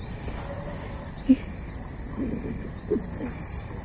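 Crickets chirring in one steady high-pitched drone, with a few faint short low sounds in the middle.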